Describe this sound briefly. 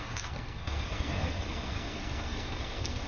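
Car engine running at low speed as the tyre rolls onto a foam toy glider.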